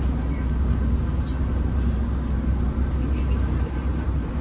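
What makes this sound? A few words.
vehicle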